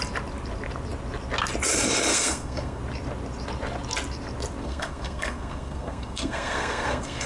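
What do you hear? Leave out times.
A person slurping instant ramyeon noodles in four loud, short slurps spread across the stretch, with quieter chewing and mouth sounds between them.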